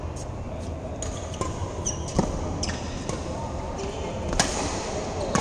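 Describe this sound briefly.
Badminton rackets hitting a shuttlecock in a doubles rally.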